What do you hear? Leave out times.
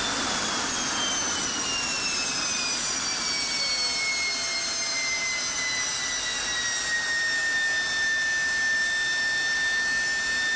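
F-16 jet engine running on a ground test stand: a loud rushing roar under a high whine.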